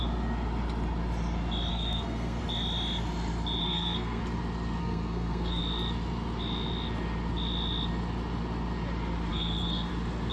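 Building fire alarm sounding in the temporal-three evacuation pattern: three high beeps about a second apart, the group repeating about every four seconds, over the steady low rumble of an idling engine.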